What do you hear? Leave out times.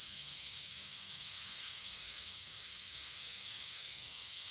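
A woman exhaling one long, steady 'sss' hiss through her teeth, the Metal element's sound in a Do-In forward-bend stretch.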